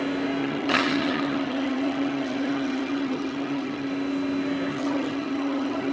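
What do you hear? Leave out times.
A steady mechanical hum.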